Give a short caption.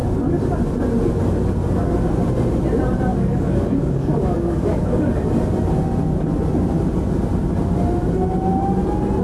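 Running sound of a JR Shikoku 7000 series electric train with its original Hitachi GTO-VVVF inverter.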